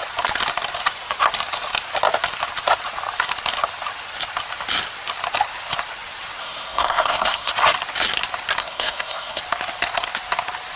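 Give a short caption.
Plastic Lego bricks clicking and clattering as they are snapped together and handled, sped up to a rapid patter of small clicks, with two short lulls.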